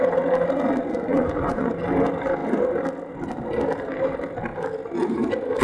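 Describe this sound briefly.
A bicycle being ridden, heard through a camera mounted on it: a steady rumble with rattling and many small clicks.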